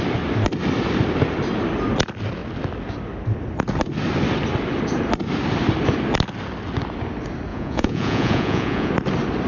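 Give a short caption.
Consumer fireworks going off.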